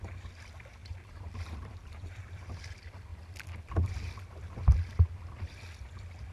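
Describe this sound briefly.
Choppy water splashing and slapping against a sea kayak's hull, with wind buffeting the microphone as a steady low rumble.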